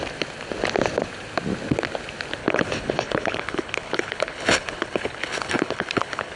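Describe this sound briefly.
Rain falling.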